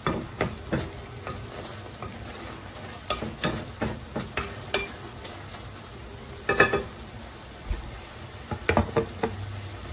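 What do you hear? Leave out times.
Wooden spoon stirring clams in adobo sauce in a stainless steel pan, with scattered knocks and scrapes against the pan, over a faint sizzle as the sauce cooks down.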